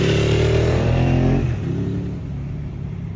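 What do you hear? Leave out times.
Ducati 1098R's L-twin engine through a Termignoni 70 mm full racing exhaust, running loud with a deep exhaust note.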